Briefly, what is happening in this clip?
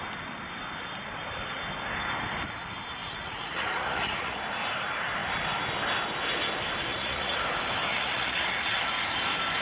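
A Japan Airlines Boeing 787's GEnx turbofan engines on final approach, gear down: a loud, steady jet rush with a high whine that slides down in pitch as the airliner passes.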